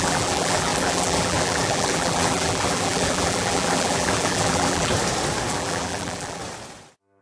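Steady rain, fading away over the last couple of seconds.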